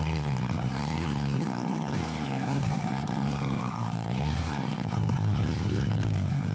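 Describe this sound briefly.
Demolition derby mini cars' engines running loudly together, revving up and dropping back over and over as the cars manoeuvre on the dirt.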